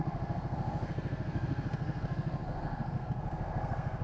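Sport motorcycle engine running at low revs with a fast, steady pulsing beat as the bike rolls to a stop.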